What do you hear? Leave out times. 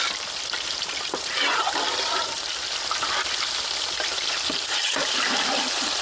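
Whole baby stingrays frying in oil.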